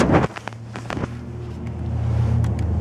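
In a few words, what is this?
car door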